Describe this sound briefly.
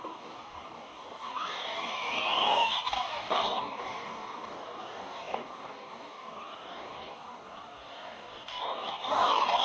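Electric motor and drivetrain of a 3S-powered RC monster truck whining as it speeds up and slows down across dirt. The whine rises and falls in pitch in about five swells as the truck passes close and pulls away, with a sharp knock at a couple of the loudest moments.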